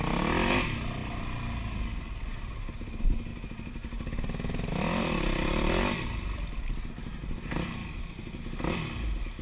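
Dirt bike engine running under the rider, its pitch rising and falling in several surges as the throttle is opened and closed. A single sharp knock stands out about three seconds in.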